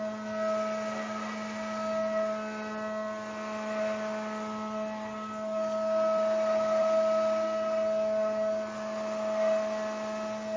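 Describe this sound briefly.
Haas VF-4SS vertical machining center cutting aluminium with a carbide end mill in a heavy high-speed waveform roughing pass: a steady high cutting whine with overtones over a lower hum, and the hiss of flood coolant spray. The whine swells and eases a little in loudness as the tool moves through the pocket.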